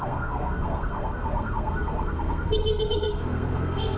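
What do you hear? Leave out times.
Ambulance siren on a fast yelp.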